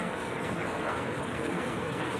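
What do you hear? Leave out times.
Areca (betel) nut peeling machine running steadily, its cup conveyor carrying young wet areca nuts up to the peelers, with a dense, even mechanical clatter.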